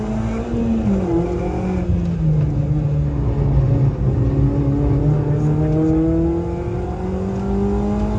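Renault Clio 3 RS Group N rally car's 2.0-litre four-cylinder engine, heard from inside the cabin at stage pace. The revs drop about half a second in, with the shift from second to third gear, and drop again soon after. They then climb steadily under throttle through the rest.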